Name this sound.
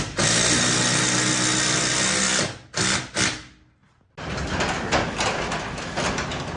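power drill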